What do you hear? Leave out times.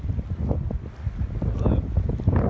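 Wind buffeting the microphone in uneven gusts, a heavy low rumble, with small waves washing onto the shore.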